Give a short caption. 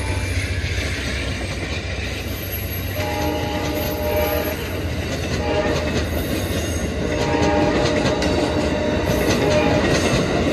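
Amtrak passenger train passing at speed.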